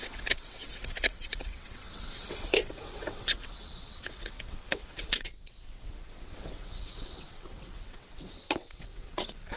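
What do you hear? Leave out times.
Needle-nose pliers and hands working a plastic priming-bulb retaining ring out of a pressure washer's plastic housing: scattered small clicks, taps and scrapes of metal on plastic over a steady low rumble.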